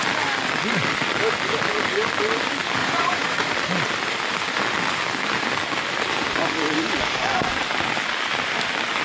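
Rain falling on open water: a steady, dense hiss scattered with the ticks of individual drops, with faint voices under it.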